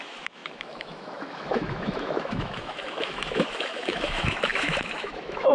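Stream water running, then louder irregular splashing and sloshing from about a second in as a big hooked trout thrashes in the shallows beside the angler. A short exclamation comes right at the end.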